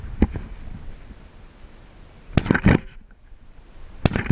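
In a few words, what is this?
shotgun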